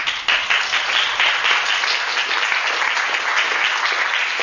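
Lecture audience applauding, a dense steady patter of many hands clapping.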